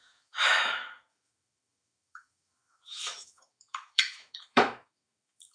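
Close-miked eating sounds: a breathy exhale about half a second in, then scattered soft mouth clicks and smacks while a forkful of mashed potatoes is eaten.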